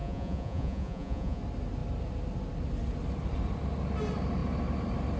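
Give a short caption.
Cabin noise of a Solaris Urbino III city bus under way: a steady low engine and road rumble with a faint whine that drifts up and down with speed.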